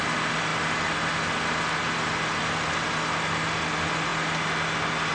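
Pressure-washer wand spraying water in a steady hiss over a constant low hum, used to rinse down a tractor and the wash-bay floor.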